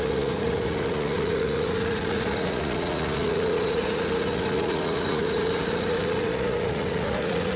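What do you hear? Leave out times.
Two-stroke Mercury Mark 28 racing outboard on a vintage hydroplane running under way.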